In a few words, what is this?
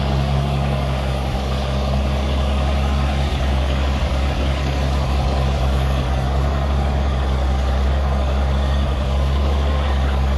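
tractor engine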